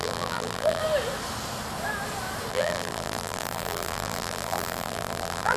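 Distant, unintelligible voices calling out now and then over a steady outdoor background hiss.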